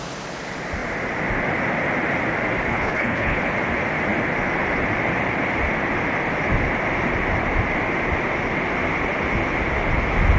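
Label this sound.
waterfall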